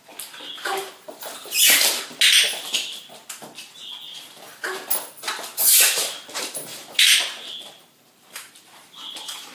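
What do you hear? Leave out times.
Puppy whimpering and moving about.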